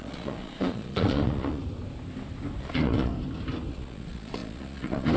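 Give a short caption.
Handling clatter: a plastic toolbox lid and latches opened and tools rattled, with a string of clicks, knocks and a few duller thumps.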